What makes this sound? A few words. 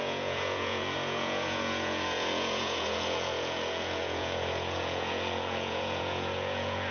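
race car engine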